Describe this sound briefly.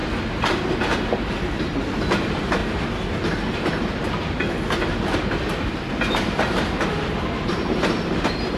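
Freight cars of a long, slow-moving train rolling over a road grade crossing: a steady rumble of wheels on rail with a continual clicking as the wheels pass over the rail joints and crossing.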